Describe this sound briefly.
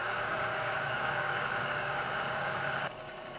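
Vertical milling machine driving a hole saw into a steel bicycle-frame tube.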